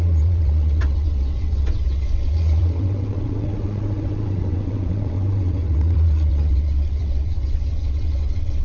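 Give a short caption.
Classic Ford pickup truck's engine running while driving, heard from inside the cab.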